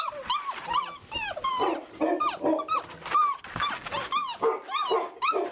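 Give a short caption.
Seven-week-old English mastiff puppies whining and yelping, several at once, in many short cries that rise and fall in pitch. They are puppies wanting to be let out of a small box.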